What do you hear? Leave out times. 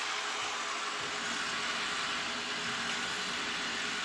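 Model train running on the layout's track: a steady whir from its small electric motor and the rumble of its wheels on the rails, with a faint hum.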